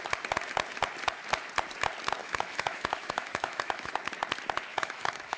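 Audience applauding, with individual claps standing out sharply from the rest.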